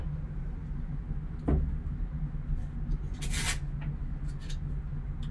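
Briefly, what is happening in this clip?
Gloved hands picking up and handling a shrink-wrapped trading card box: a few sharp taps and knocks as the box is lifted and turned.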